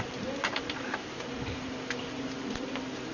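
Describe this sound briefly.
Irregular metallic clinks and knocks from the engine hoist's chain and the hanging V6 engine bumping metal parts as it is guided down into the engine bay, over a faint steady hum.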